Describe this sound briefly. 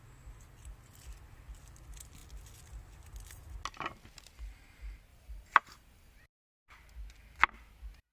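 A cleaver knocking on a wooden cutting board.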